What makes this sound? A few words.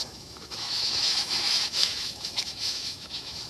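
paper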